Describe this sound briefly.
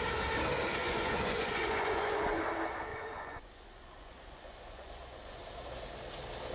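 A TransPennine Express Class 185 diesel multiple unit passes through the station, its engine and wheel noise loud.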